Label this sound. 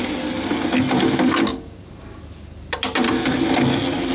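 CD tray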